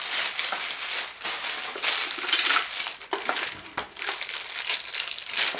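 Clear plastic wrapping bag crinkling and rustling as it is pulled off and handled, a dense crackly rustle with many sharp little crackles.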